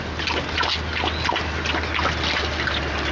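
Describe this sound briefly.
A litter of French bulldog puppies playing and tussling: a run of short, irregular grunts and squeaks mixed with scuffling sounds.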